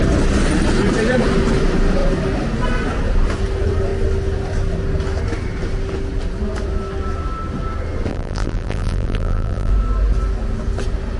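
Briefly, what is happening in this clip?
Outdoor street ambience.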